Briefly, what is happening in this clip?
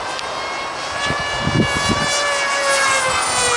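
RadJet 800 RC foam jet, driven by an electric pusher propeller, flying past overhead.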